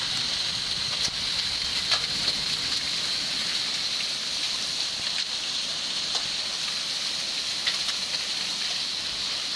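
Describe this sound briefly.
Heavy thunderstorm downpour of driving rain and hail: a steady, loud hiss with scattered sharp ticks of hailstones striking.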